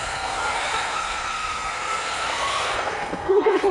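Brushless electric motor of a Traxxas Rustler 4x4 RC truck whining at a steady high pitch as it drives on asphalt, then dropping away about three seconds in as it slows. A person's voice breaks in briefly and loudly just before the end.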